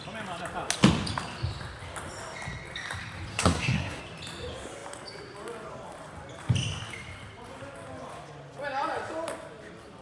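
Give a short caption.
Table tennis ball clicking against the bats and the table in rallies.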